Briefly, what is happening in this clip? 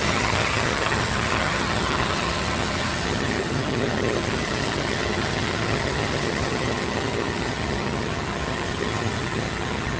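Tennant 5700 36-volt battery walk-behind floor scrubber running as it scrubs a wet concrete floor, a steady electric machine whine and hiss.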